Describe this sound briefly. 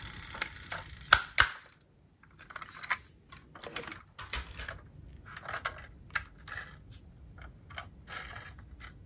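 Die-cast toy cars being handled: scattered small hard clicks and clacks.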